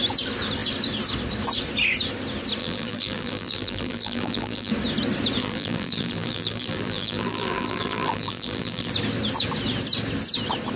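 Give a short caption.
A brood of Muscovy ducklings peeping constantly, a dense chorus of short, high, falling peeps.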